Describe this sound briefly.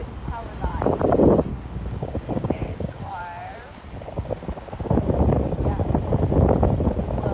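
Wind buffeting the microphone from a moving car on a mountain road, surging and easing in gusts over the low rumble of the car.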